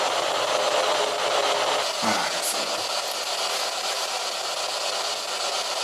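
A steady hiss with a faint hum runs throughout. About two seconds in there is a brief, faint low murmur, and a short tick just after it.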